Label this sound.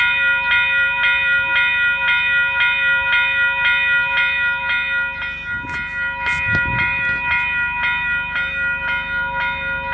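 level crossing bell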